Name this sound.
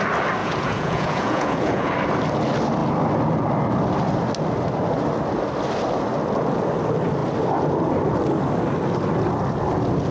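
jet engine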